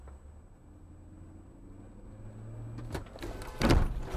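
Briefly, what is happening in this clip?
Car collision heard from inside the dashcam car's cabin: its engine pulls away from a standstill with a rising tone.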